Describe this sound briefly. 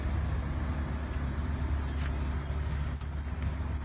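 Road traffic: cars running at low speed with a steady low rumble.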